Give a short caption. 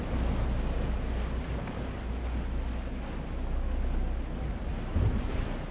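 Steady rush of wind and water with a low rumble from a boat under way at speed.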